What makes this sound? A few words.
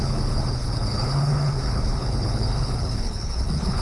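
car engine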